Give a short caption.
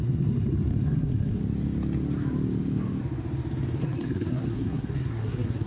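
Steady low rumble of a motor running.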